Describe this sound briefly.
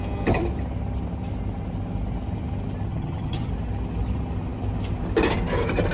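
Ramen vending machine running its cooking cycle: a steady mechanical hum with scattered clicks and knocks inside the machine.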